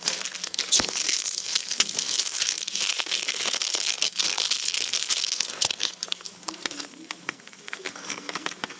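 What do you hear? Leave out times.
Close-miked chewing of soft chewing gum: a run of wet clicks and smacks as the mouth works the gum.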